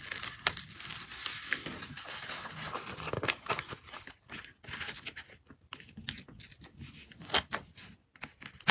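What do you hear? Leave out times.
Stickers being peeled off a paper backing sheet, with the sheet handled and rustled.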